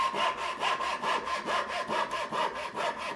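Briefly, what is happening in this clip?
A freshly hand-filed Disston backsaw cutting across a wooden board in quick, even back-and-forth strokes.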